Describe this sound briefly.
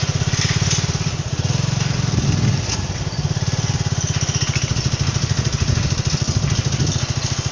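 Motorcycle engine running steadily while riding two-up, with wind rushing over the microphone.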